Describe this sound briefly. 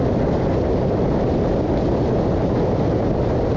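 Motorcycle cruising steadily at highway speed, its engine running under a constant rush of wind and road noise on the handlebar-mounted camera's microphone.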